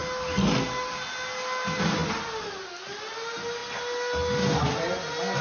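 A high-speed handheld power tool running with a steady whine. Its pitch sags briefly about halfway through and then recovers, as if it is taking load. Two sharp knocks come early on.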